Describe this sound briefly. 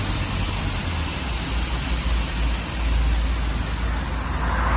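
D&S IQ 2.0 touchless car wash spraying high-pressure water over the car.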